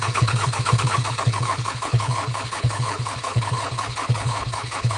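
Starter motor cranking the rebuilt four-cylinder diesel in a Ford Transit Mk8, an even, rapid rhythm of compression pulses. The engine turns over without firing: the rail pressure sensor is unplugged so the cranking only primes the oil.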